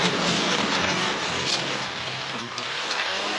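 Snowmobile passing close by and pulling away: its engine note is strong in the first second, then fades, over a steady hiss.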